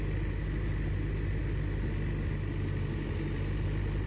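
Kobelco hydraulic excavator's diesel engine running steadily at idle, a low, even drone.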